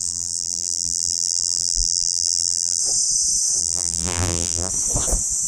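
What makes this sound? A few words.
insects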